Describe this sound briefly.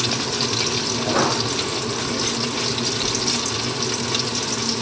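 Steady hissing sizzle of tofu frying in a pan on a gas stove.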